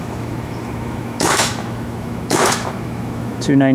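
Planet Eclipse Ego11 paintball marker fitted with a D.A.R.T. bolt kit, fired twice in semi-auto, two sharp pops about a second apart. Near the end a short pitched buzz sounds.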